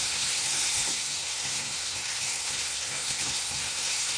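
Chopped onions and tomatoes sizzling steadily in hot oil and butter in a non-stick pan, with a silicone spatula stirring and scraping through them as the tomatoes cook down.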